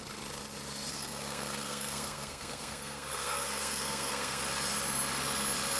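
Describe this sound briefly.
Agusta 109 twin-turbine helicopter running on the ground.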